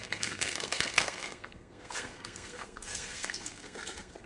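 Dry spaghetti being taken up and dropped into a pot of hot water: a run of crackly clicks and crinkles, densest in the first two seconds, then thinning to scattered ticks.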